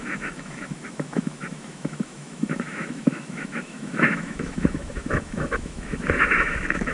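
A dog panting in quick breaths, with scattered light knocks and a couple of louder thumps near the end.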